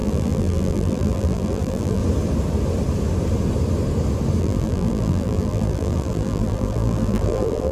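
Cabin noise of a Cessna 208B Caravan's turboprop engine and propeller, heard from inside the cabin as a loud, steady low drone while the plane rolls along the runway. It eases slightly near the end.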